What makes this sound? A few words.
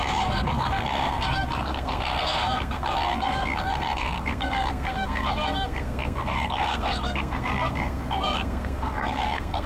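bird flock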